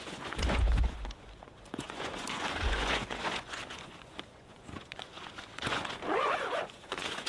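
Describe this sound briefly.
Rustling and crinkling of tent gear being unpacked and handled.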